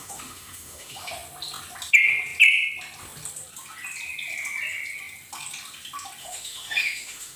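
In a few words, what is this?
bulbul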